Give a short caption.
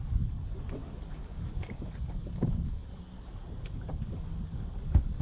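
Wind buffeting the microphone in gusts, a rumble that rises and falls, with scattered small clicks and knocks.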